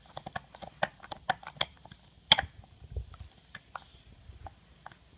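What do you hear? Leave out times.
English Bulldog chewing a bone: a quick, irregular run of sharp clicks and crunches as his teeth work on it.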